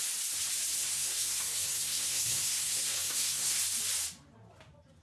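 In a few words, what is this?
air blowgun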